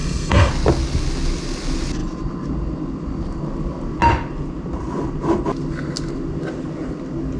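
Cooking utensils clinking against a frying pan and a plate as a pancake is lifted out and set down: sharp clinks about half a second in, and a louder metallic ping with a short ring about four seconds in, then a few lighter taps. A faint frying hiss cuts off about two seconds in.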